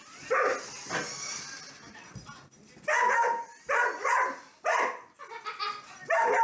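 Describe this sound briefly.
A dog barking in play: a series of about eight short, sharp barks at irregular intervals.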